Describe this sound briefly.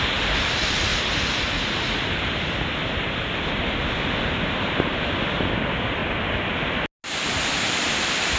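Ocean surf breaking and washing up a sandy beach, a steady loud rush, mixed with wind blowing on the microphone.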